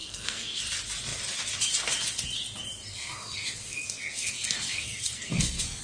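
Newspaper crinkling and rustling under a pug puppy's paws as it scrambles about, with a few faint high chirps in the middle and a soft thump about five seconds in.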